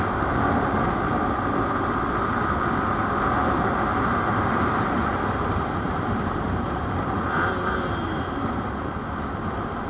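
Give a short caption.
Yamaha sport motorcycle cruising at about 90 km/h: a steady high engine note under constant wind rush.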